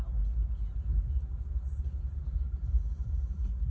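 Low rumble of a car in motion, heard from inside the cabin: road and engine noise with no other event standing out.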